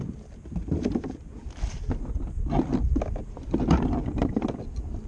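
Irregular knocks, taps and scrapes of handling aboard a plastic kayak: the rubber-mesh landing net and the trout in it being moved about against the hull.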